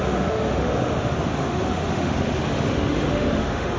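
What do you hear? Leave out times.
Steady city street noise from traffic: vehicle engines and tyres running on the road.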